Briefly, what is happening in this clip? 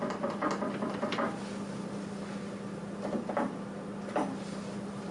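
Keys of a late-1960s Canon Canola 130S transistor calculator being pressed by hand.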